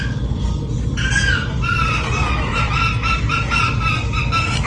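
Pet bird chattering: one call about a second in, then a run of short repeated chirps, about three a second.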